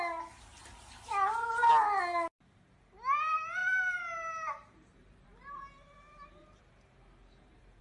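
A tabby cat's long, drawn-out meow starting about three seconds in, rising at first and then held, followed by a shorter, fainter meow about two seconds later. Before a sudden cut near the start, two wavering drawn-out calls sound over a hiss.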